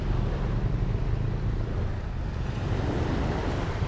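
Wind rumbling on the camera microphone over the steady wash of small waves breaking along a sandy shore, the wash swelling about two and a half seconds in.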